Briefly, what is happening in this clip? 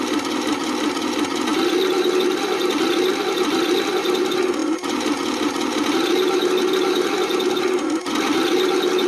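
Simulated tank engine sound from an RC Tiger I model's sound unit, played through its small built-in speaker.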